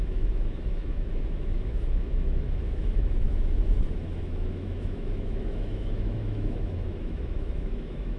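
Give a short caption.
Car driving, heard inside the cabin through a phone's microphone: a steady low rumble of engine and road noise.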